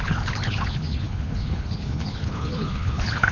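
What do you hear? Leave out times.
Small waves of Lake Michigan lapping and washing over a pebbly shoreline, over a steady low rumble.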